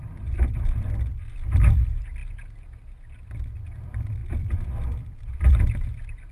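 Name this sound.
rowing scull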